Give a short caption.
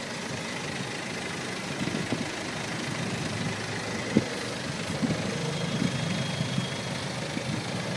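BMW 520d saloon's two-litre four-cylinder turbodiesel idling steadily.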